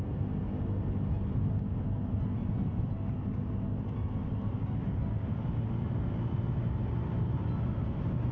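Motorstar ER150N's 150 cc scooter engine running steadily under throttle as the scooter picks up speed on the road.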